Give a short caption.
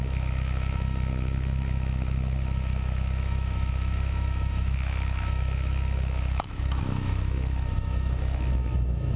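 Small RC helicopter carrying the camera, heard from on board: steady rotor and motor noise with a heavy low rumble and a steady whine.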